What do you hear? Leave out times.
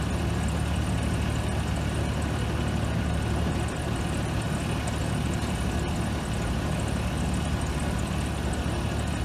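Delivery truck engine idling.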